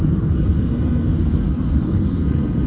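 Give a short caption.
Airbus A320 jet engines at takeoff power, heard from inside the cabin.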